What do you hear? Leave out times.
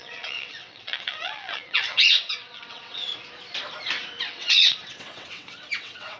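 Caged Indian ringneck parakeets chirping and calling over and over in short rising-and-falling notes, with an occasional louder sharp call.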